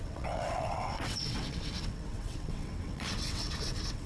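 Chalk scraping and tapping on a chalkboard as someone writes: a rough stretch of scraping in the first second, a brief high squeak, then a quick run of strokes near the end, over a steady low room hum.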